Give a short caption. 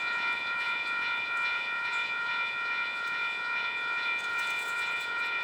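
Railroad grade-crossing warning bell ringing continuously while the crossing signals flash, its ringing tones held steady with a slight regular pulse.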